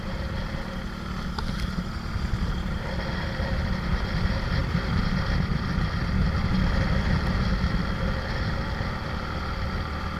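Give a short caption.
Motorcycle riding along a road.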